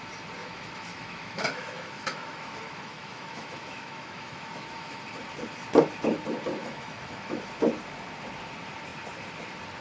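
A few light knocks and taps, from painting gear being handled, over quiet room tone with a faint steady hum; two small clicks come about one and a half seconds in, and a cluster of louder knocks comes around five and a half to seven and a half seconds in.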